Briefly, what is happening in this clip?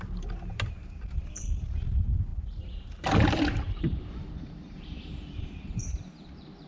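Knocks, scrapes and thumps of gear being handled in a kayak, against a low rumble.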